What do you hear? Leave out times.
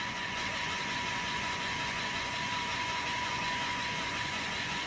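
LEGO electric motors running the model's pneumatic compressor pumps: a steady, even whine with a hiss above it while the pneumatic cylinders raise the loader arm.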